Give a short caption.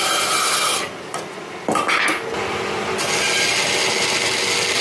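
A woodworking power tool working wood with a continuous rasping, grinding noise and a steady motor whine.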